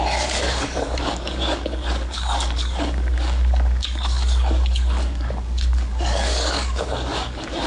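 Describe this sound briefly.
Frozen milk ice being bitten and chewed close to the microphone: repeated crisp crunches and crackles as the ice breaks between the teeth, over a steady low hum.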